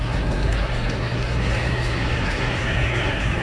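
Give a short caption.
Ulanzi cooling fan clipped to a Sony a6700 running at its level-two setting.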